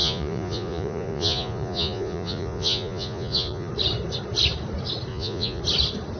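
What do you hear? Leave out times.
A small bird chirping over and over.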